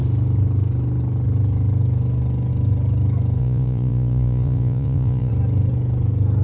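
Engine of a small motorized outrigger boat running steadily under way, a constant low drone with no change in speed.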